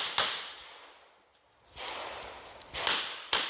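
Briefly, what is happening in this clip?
Smith & Wesson 929 revolver firing 9×19 mm cast-bullet loads in rapid single shots.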